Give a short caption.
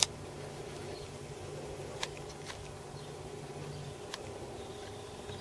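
Low, steady electrical buzz and hum from an electric-vehicle conversion test rig running under a Kelly SepEx controller.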